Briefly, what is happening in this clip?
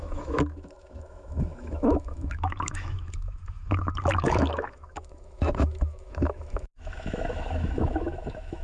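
Underwater noise heard through a camera housing during a night dive: a constant low rumble of water moving past.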